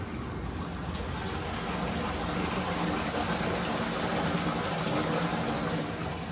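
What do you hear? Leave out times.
Storm water rushing through the sewer beneath a dislodged square manhole cover, the drain running full after a cloudburst.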